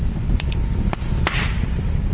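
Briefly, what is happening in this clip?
Wood fire burning: a steady low noise of the flames with about six sharp crackles and pops of the burning wood.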